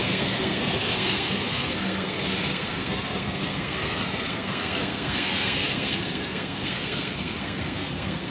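Bogie oil tank wagons of a freight train rolling past close by: the steady rumble and rushing noise of steel wheels running on the rails, easing slightly as the wagons go by.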